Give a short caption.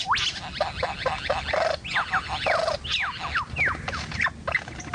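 Superb lyrebird singing while displaying: a fast, continuous run of sharp clicks, short whistles and quick rising and falling calls.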